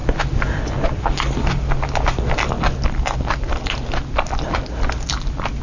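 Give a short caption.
Close-miked eating sounds: chewing and wet mouth clicks as fried rice and prawns are eaten by hand, a dense run of irregular sharp clicks.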